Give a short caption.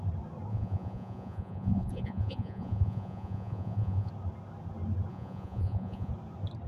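Low, uneven rumble of a road vehicle driving at speed on a highway, heard from inside the cabin: tyre and engine noise.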